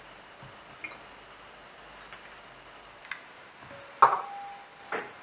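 Sparse light clicks and taps of fresh strawberries being hulled by hand and dropped into a ceramic bowl. The loudest is a knock about four seconds in, followed by a brief ring from the bowl, with a softer knock a second later.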